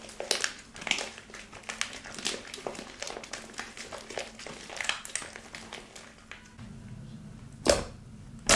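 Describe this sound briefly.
Sticky pink body-lotion slime being stretched, folded and squished by hands, with a dense wet crackling and clicking.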